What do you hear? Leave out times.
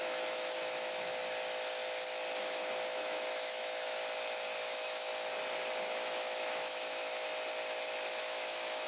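Pressure washer rinsing soap off a car.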